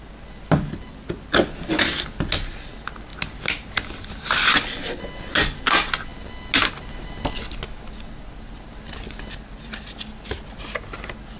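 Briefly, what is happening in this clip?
Plastic CD jewel case being handled and opened: a run of sharp clicks and clacks.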